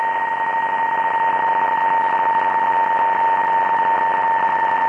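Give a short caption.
Received audio from an LD-1TR software-defined transceiver tuned to the 20-metre PSK-31 frequency: a steady tone near 1 kHz, a PSK-31 signal being received and decoded, over even band hiss.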